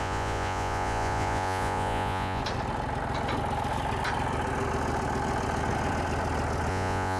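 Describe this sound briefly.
Tractor engine running steadily, with a handful of brief sharp knocks scattered through it.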